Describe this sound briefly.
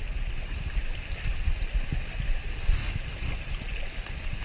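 River water flowing and babbling steadily over stones, with an irregular low rumble underneath.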